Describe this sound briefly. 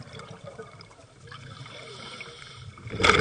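Scuba diver breathing underwater.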